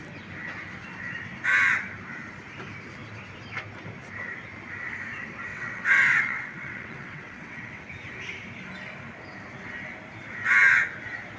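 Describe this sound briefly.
A bird calling outdoors.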